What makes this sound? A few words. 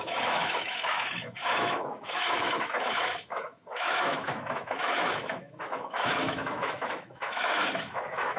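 ratchet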